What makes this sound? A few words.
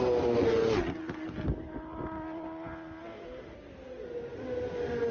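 motorcycle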